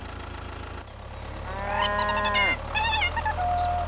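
A cow moos once, long and dropping in pitch at the end, about two seconds in, and a shorter wavering animal call follows it. Under both runs a steady low tractor-engine hum.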